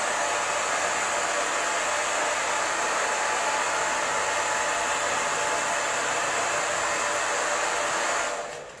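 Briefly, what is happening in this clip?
Electric pet blow dryer running steadily.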